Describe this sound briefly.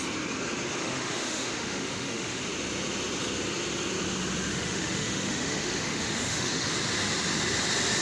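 Class 43 HST diesel train departing.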